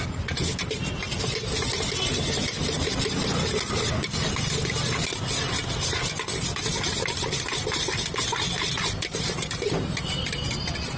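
Steel utensils clinking and scraping as food is scooped and mixed by hand in a stainless steel pot, many irregular clinks over a steady low rumble of street traffic.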